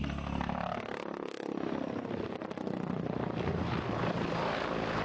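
Agusta A129 Mangusta attack helicopter passing close overhead: its twin turboshaft engines and main rotor running loud, the pitch falling about half a second in as it goes by, then the rotor blades beating steadily.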